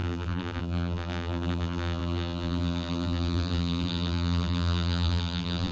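A loud, steady, low mechanical drone, like a motor running nearby, with a constant hum tone that grows stronger about one and a half seconds in.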